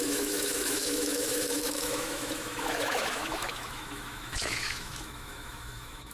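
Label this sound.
water tap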